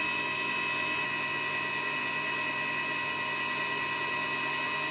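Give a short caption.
Steady high-pitched whine of a helicopter's turbine engine, several tones at once that hold unchanged throughout.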